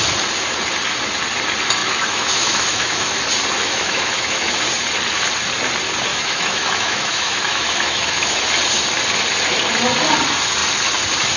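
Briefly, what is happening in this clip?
Chicken pieces deep-frying in hot oil in a pan, with a steady sizzle throughout.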